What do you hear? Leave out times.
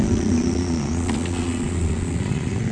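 High, shrill chorus of cicadas.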